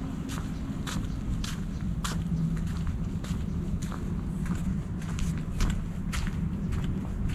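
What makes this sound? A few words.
footsteps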